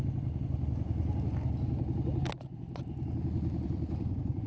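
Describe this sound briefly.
Honda Shadow's air-cooled V-twin engine running steadily at low speed.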